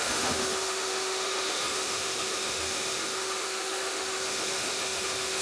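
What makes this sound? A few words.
belt grinder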